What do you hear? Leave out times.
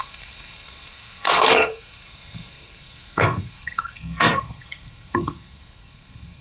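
A pan of spiced tuna roe in curry sauce sizzling and bubbling over a gas flame.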